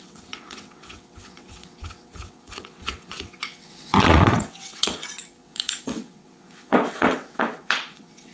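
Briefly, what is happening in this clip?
Small metal parts of a Farmall H distributor clinking and knocking against the distributor housing and the workbench as they are taken off, handled and set down: irregular single clicks and clunks with pauses between them.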